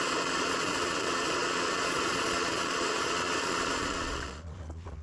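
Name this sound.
hair dryer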